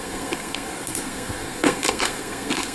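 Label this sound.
computer mouse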